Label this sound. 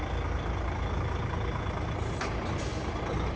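truck engine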